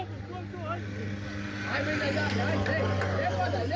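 Several voices shouting and calling out across an open pitch, more of them at once and louder from about halfway through, over a steady low hum.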